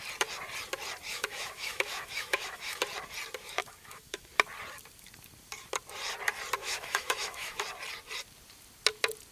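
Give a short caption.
Hot chocolate stirred with a spoon in an enamel camping mug.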